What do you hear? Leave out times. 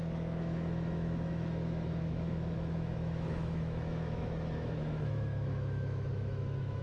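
Kawasaki Teryx4 side-by-side's V-twin engine running steadily as it drives along a dirt trail.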